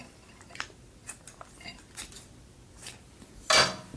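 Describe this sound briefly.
Metal utensils clinking against dishes.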